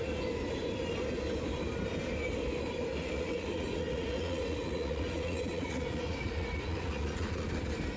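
CSX freight train's cars rolling past: a steady, loud rumble of steel wheels on the rails.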